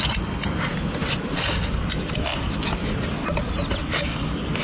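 Handling noise from an angler playing a hooked fish on a long pole rod: scattered sharp clicks and scrapes over a low steady rumble, with one louder click about three seconds in.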